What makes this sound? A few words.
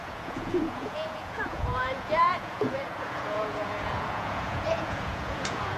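tennis racket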